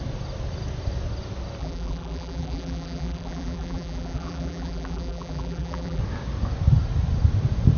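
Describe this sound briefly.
Insects buzzing in a steady high drone.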